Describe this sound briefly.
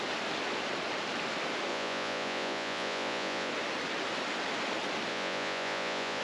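A swollen, snowmelt-fed brook rushing in a steady, loud torrent.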